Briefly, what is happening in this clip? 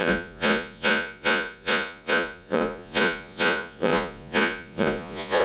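Rubber mallet striking the aluminium housing of a MerCruiser Alpha One Gen 2 outdrive, knocking the upper drive loose from the lower unit.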